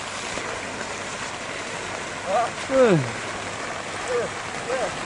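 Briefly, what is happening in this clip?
Floodwater rushing across a street in a steady wash of noise.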